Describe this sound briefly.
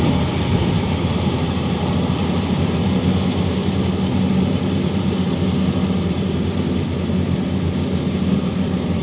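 Kubota DC-105X rice combine harvester running steadily under load as it cuts and threshes rice, a continuous diesel engine drone with a low hum.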